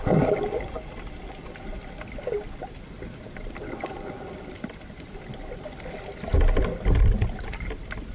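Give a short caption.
Muffled underwater sound heard through a sealed GoPro dive housing: swirling water noise with a few dull knocks.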